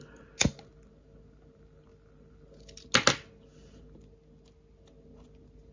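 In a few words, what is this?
cord lock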